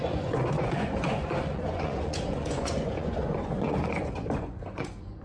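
Small hard-shell trolley suitcase rolled across the floor by its extended handle, its wheels rattling with scattered clicks and knocks; the rattle dies down near the end.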